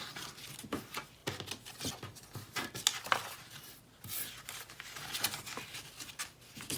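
Paper and card being handled: short, irregular rustles and light taps as a patterned paper piece is slid into a card pocket and pressed flat.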